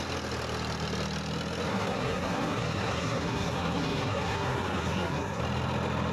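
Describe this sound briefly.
Sonalika DI-50 RX tractor's diesel engine running under load as it pulls a rotary tiller through the soil, a steady low drone.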